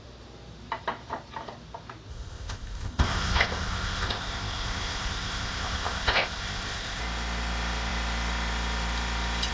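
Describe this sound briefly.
Hand tools knocking and clinking against metal parts at a motorcycle's rear wheel and chain.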